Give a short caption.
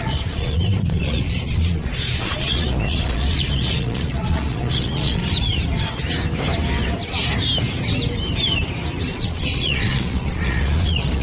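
Birds calling all through, a steady run of short, high, falling chirps.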